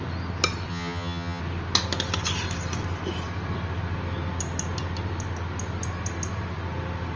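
Stainless mesh strainer clinking and scraping against a steel pot as cooked yam abacus seeds are scooped out of the water, in scattered light clicks in two small clusters. A steady low hum runs underneath.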